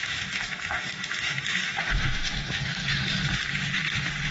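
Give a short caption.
Underwater ambience: a steady, faint crackle of countless tiny clicks, typical of snapping shrimp on a rocky seabed.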